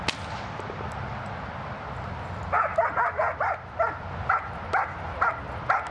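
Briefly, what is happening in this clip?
German shepherd barking at the helper at the blind, the hold-and-bark of a Schutzhund protection routine.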